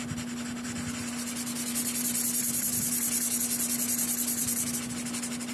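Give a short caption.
Felt-tip marker rubbing back and forth on paper, colouring in with quick strokes and a few brief pauses. A steady low hum runs underneath.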